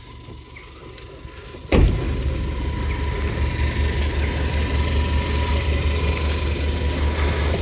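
Skoda Fabia hatchback's boot lid slammed shut with a single loud thud about one and a half seconds in, followed by a steady low rumble, and another thud of a car door closing at the very end.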